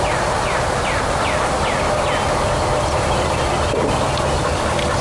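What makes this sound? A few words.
birds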